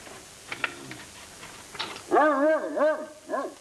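A spoon clinking lightly against a glass caviar dish, then a loud wavering, whine-like vocal sound of several rising and falling notes, ending in one short note.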